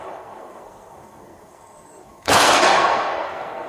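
Gunshots from a 9mm firearm firing home-reloaded 9mm rounds: the tail of one shot fades out near the start, then a single sharp shot about two and a half seconds in rings out in an echo that dies away over about a second and a half.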